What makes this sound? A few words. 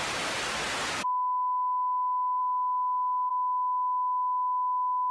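test tone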